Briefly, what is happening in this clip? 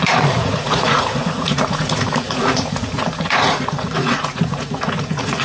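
Matar paneer gravy bubbling in a metal pan, thinned with hot water, while a spoon stirs through it.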